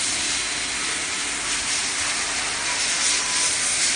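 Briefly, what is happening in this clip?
CNC drilling-milling-tapping machining centre working aluminium profiles: a steady loud hiss with faint whining tones.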